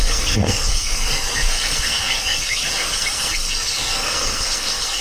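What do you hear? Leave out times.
Hippopotamus calling.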